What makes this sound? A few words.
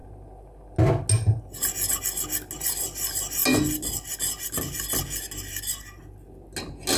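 spoon in pot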